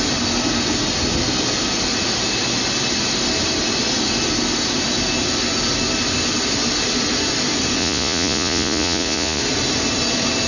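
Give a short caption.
Rotary carpet-cleaning extractor running while working the carpet: vacuum suction through the hose with a steady rushing noise and a high-pitched whine.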